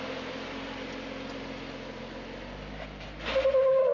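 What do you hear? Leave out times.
Jeep Wrangler on a slickrock ledge with its engine running steadily.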